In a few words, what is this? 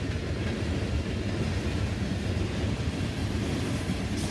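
freight train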